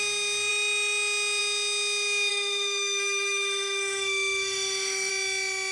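Pencil grinder spinning free at a held-back speed, a steady high-pitched whine that drifts slightly lower in pitch late on.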